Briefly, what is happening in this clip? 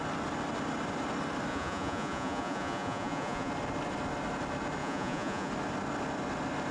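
Volvo L150H wheel loader's diesel engine running steadily, an even, unbroken engine drone.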